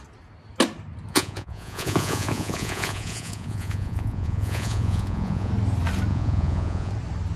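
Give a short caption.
Items being shifted about on the plywood floor of a truck-bed camper.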